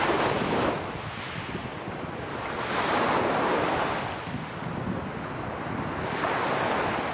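Small sea waves breaking on the shore, a rushing wash that swells about every three seconds.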